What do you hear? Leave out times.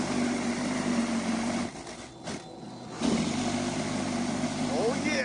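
Toro 60V Max cordless power shovel's brushless electric motor and rotor running, churning through and throwing heavy slush, with a steady hum.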